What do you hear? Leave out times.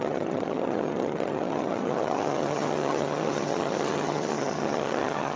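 Steady rushing of wind on the microphone, mixed with the road noise of a moving vehicle.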